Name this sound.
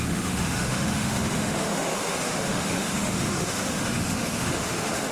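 aircraft engine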